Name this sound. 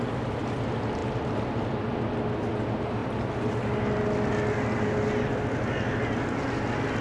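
ship engine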